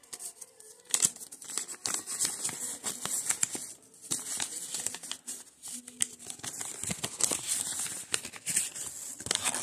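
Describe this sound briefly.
Sheets of paper being handled and pressed by hand, rustling and crinkling in irregular bursts that start and stop throughout.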